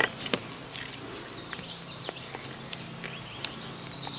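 A few quick clicks and rattles of a GoPro clamp mount being handled and screwed onto a tether rope, in the first half-second. After that only faint bird chirps remain.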